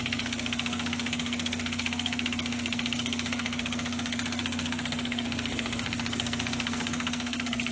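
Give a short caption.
A motor boat's engine running steadily with a constant low drone, under heavy wind and sea noise from rough water.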